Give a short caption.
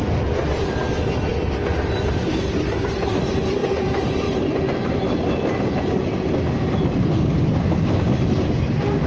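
CSX freight train's cars rolling past close by: a loud, steady rumble of steel wheels on rail that keeps up without a break.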